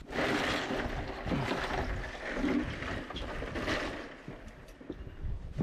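Ice and bloody water sloshing and rattling in a boat's fish box as the lid is lifted and a fish is pulled out of the slurry, ending about a second before the end with one sharp knock.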